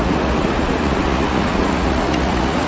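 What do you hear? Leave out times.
Ocean surf breaking on a rocky shore, a steady rush of waves without a break.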